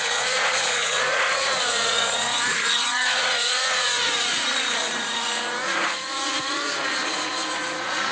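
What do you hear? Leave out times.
Rave ENV 90 RC helicopter's nitro glow engine and rotor running hard through aerobatic flight. The engine note wavers and bends up and down over and over, with rising and falling sweeps as the helicopter passes.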